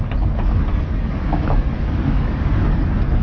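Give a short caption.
Car being driven at road speed, heard from the driver's seat: a steady low rumble of engine, tyres and wind.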